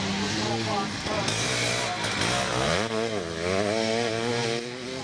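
Motocross bike engine revving and easing off as it rides over the rough track, its pitch rising and falling with the throttle.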